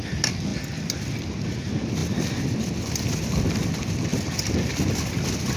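Steady wind noise rumbling on the microphone, with a few faint ticks in the first second or so.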